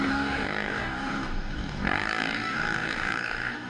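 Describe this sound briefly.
Sport ATV engine being ridden hard, its pitch climbing and falling again and again with the throttle and gear changes, over a steady rattle of the machine on rough ground.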